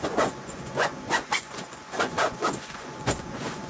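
Clothes and packing bags being handled and shuffled on a bed: a run of short, irregular rustles and scuffs.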